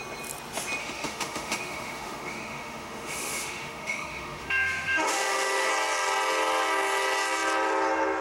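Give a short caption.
EMD F59PHI passenger locomotive sounding its multi-tone air horn in four blasts, long, long, short, long: the standard grade-crossing warning. Between the blasts the train runs past with a steady rumble and rail clatter.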